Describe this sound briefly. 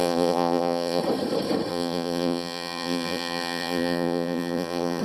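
Small 30cc two-stroke gasoline engine of a radio-controlled Slick 540 aerobatic plane idling steadily while the plane taxis on the runway after landing.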